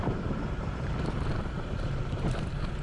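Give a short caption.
Wind buffeting the microphone of a GoPro HERO7 action camera on a moving bicycle, over a steady rumble from the ride.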